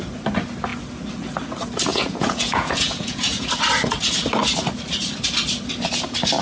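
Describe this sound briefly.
Small cardboard blind box being handled and patted by hand, with scattered light taps and rustles.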